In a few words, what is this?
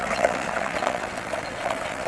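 footsteps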